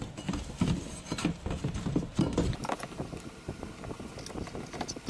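Irregular knocks, clicks and rattles as a washing machine's wash motor is lowered and seated into the machine's plastic body, wires brushing against it; the loudest knock comes a little under two and a half seconds in.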